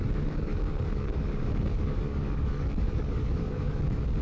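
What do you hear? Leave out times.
Suzuki GSX-R600 inline-four engine running at cruising speed, heard under heavy wind rush at a helmet microphone. Its note drifts gently up and down without sharp revs.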